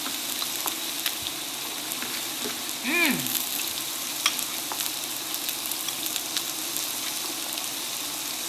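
Beef strips sizzling on the hot grill plate of an electric hot pot and grill combo: a steady hiss with small pops. A short hummed voice sound comes right at the start and again about three seconds in.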